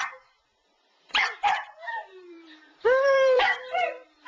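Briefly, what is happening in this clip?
West Highland white terrier howling in a series of short, wavering yowls and yips.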